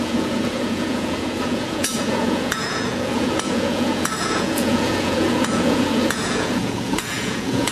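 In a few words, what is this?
hammer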